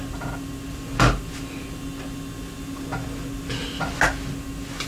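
Hands striking sharply three times while signing: about a second in, again about three seconds later, and once more at the end, the first strike the loudest. A faint steady hum lies underneath.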